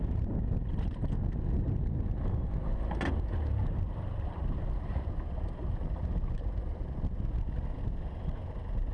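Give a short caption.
Steady low wind buffeting on the camera microphone, with a few sharp clicks from handling a walleye in a metal-framed landing net.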